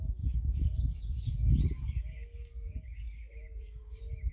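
Several small birds chirping and singing at once, with a low cooing call repeating in short notes from about halfway in, typical of a dove. A low thump comes about two seconds in over a steady low rumble.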